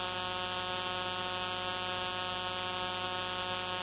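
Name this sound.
mains hum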